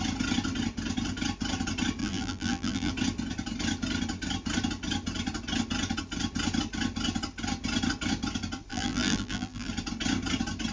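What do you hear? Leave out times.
Boat's V8 sterndrive engine running through twin wet transom exhausts, on its first sound check after winter storage.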